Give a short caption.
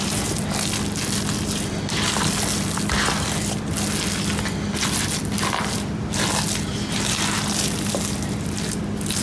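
A spatula folding and stirring moist cornbread dressing in a plastic mixing bowl: soft, irregular squishing and scraping strokes, over a faint steady hum.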